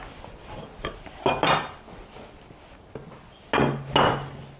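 Wooden rolling pin knocking against a stone countertop as dough is rolled out. Two short knocks come about one and a half seconds in, and a louder pair with a brief ring comes near the end.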